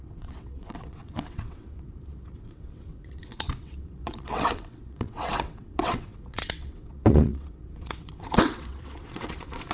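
Plastic shrink wrap being torn and crinkled off a sealed trading card box, in a run of sharp bursts starting about three and a half seconds in. There is a loud thump partway through.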